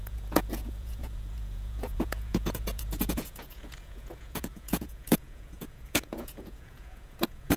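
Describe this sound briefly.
Irregular sharp clicks and cracks of a knife blade being worked into the glued seam of a plastic laptop charger case to split it open.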